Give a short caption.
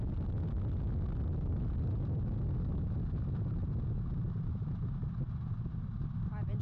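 NASA Space Launch System rocket at liftoff.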